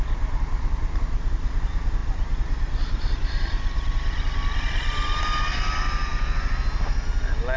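Radio-controlled model autogiro flying overhead: its motor and propeller give a thin wavering whine that grows louder about four and a half to five and a half seconds in, over a steady low hum.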